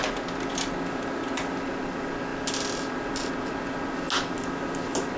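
Small screwdriver unscrewing the bottom-cover screws of a Dell M6600 laptop: scattered light clicks and taps of metal on the screws and plastic case, with one sharper click about four seconds in, over a faint steady hum.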